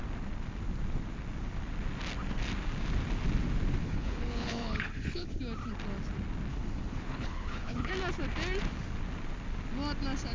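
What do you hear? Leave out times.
Airflow buffeting the camera microphone in flight under a paraglider: a steady low wind rumble.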